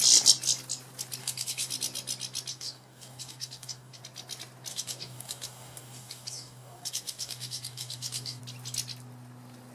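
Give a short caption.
European goldfinches at a feeder.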